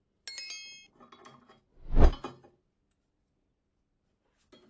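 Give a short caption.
Steel measuring tools handled on a wooden workbench: a few light clicks and a ringing metal clink.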